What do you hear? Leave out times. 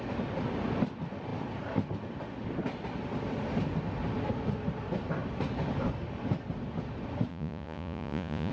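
Indian Railways passenger coach running at speed, heard at its open doorway: a continuous rumble and rush of running noise with frequent clacks of the wheels over the rail joints.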